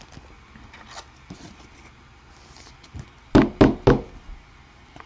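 Three quick, sharp knocks about a quarter second apart near the middle, after a few faint handling clicks.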